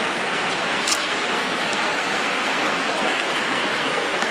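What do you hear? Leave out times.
Steady rushing of a shallow creek flowing over riffles.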